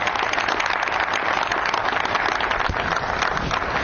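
A crowd of men applauding: dense, steady hand-clapping that keeps up throughout.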